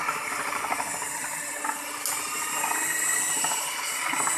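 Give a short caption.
Electric hand mixer running at a steady speed, its twin beaters whisking mango purée into whipped cream, a steady motor whine with frequent light knocks of the beaters against the bowl.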